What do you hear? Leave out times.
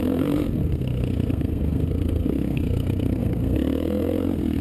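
Honda XR400's air-cooled four-stroke single-cylinder engine running under load while the dirt bike is ridden, its revs rising and falling again and again with the throttle.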